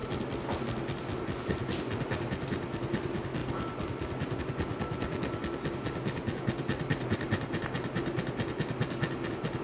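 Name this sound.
skin rubbing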